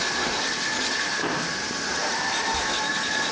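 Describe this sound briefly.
Graphite pencil scratching on paper in quick short shading strokes, over a steady background hiss.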